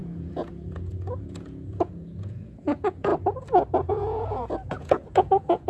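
Chickens clucking: a few faint clicks at first, then, about three seconds in, a quick run of short clucks with one longer, wavering call in the middle.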